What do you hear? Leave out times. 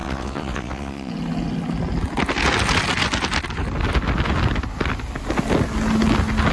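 Pickup truck driving on a road, heard from inside the cab: engine and road noise.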